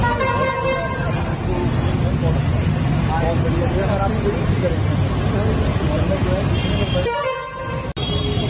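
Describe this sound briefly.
Busy roadside traffic noise: an engine idling with a steady low hum, vehicle horns honking, and indistinct voices of people standing around.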